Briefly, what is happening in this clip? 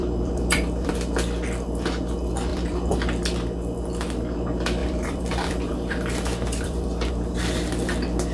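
Close-miked eating sounds of chicken wings and pizza being chewed: scattered soft clicks and smacks of chewing and finger-licking over a steady low hum.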